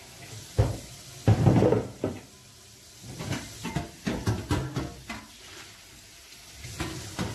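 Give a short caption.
Kitchen tap running into a sink while things are handled and washed under it, with irregular knocks and clatter of items against the sink.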